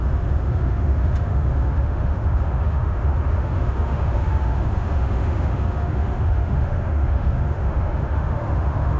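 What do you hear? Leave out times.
The in-cab sound of an International semi truck's MaxxForce 13 diesel cruising at highway speed: a steady low engine drone with road rumble, unchanging throughout.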